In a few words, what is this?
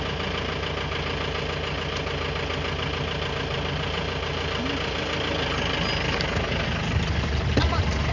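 vehicle engine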